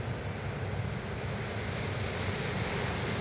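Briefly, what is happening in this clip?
Container wagons of a freight train and a JR West 321 series electric commuter train passing on adjacent tracks: a steady rumble and rush of steel wheels on rail.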